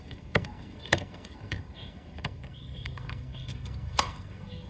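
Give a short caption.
Scattered sharp clicks and knocks of plastic and metal parts of a pan-tilt security camera being handled and fitted together, about four in all.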